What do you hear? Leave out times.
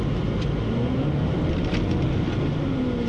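Inside a moving city vehicle: steady running rumble with a thin, steady high whine.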